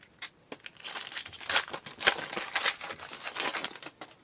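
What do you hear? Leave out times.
Light rustles and clicks of trading cards being handled.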